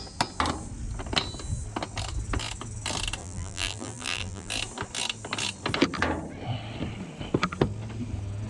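Ratcheting wrench clicking in quick back-and-forth strokes, about three clicks a second, as the nut holding a windscreen wiper arm onto its pivot is tightened; the clicks thin out over the last few seconds.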